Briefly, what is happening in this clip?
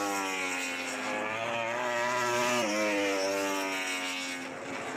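Several MotoGP racing motorcycles at full throttle, steadily loud. Their overlapping engine notes repeatedly rise through the revs and drop back at each gear change.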